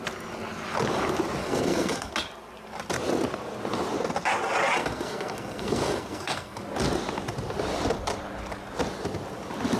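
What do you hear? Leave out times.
Skateboards riding a backyard mini ramp: wheels rolling across the ramp surface, with repeated sharp clacks and knocks as trucks and boards hit the coping and the ramp.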